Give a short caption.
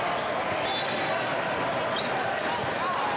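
Echoing hubbub of many voices in a large hall during indoor volleyball play, with scattered sharp ball hits and short high-pitched squeaks, typical of sneakers on a sport court.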